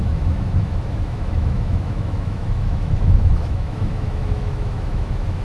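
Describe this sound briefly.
Road and tyre noise inside the cabin of a Waymo Chrysler Pacifica minivan cruising at speed.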